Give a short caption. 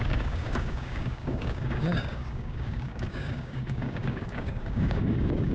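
Strong wind buffeting the action camera's microphone during a bicycle ride into a headwind, a dense steady rumble with many small clicks and rattles from the bike running over rough, unpaved ground.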